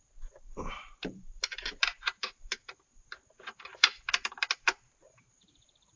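Light, sharp metal clicks from a wrench working a bracket bolt loose in the engine bay. The clicks come scattered at first, then in quick runs of about six or seven a second.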